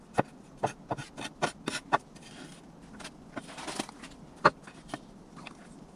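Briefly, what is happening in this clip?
Knife chopping food on a board: irregular single chops.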